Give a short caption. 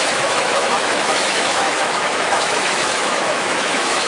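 Steady rushing and splashing of pool water as swimmers swim freestyle.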